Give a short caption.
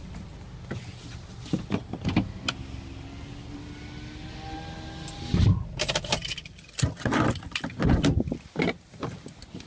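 Car cabin noise: scattered clicks and knocks.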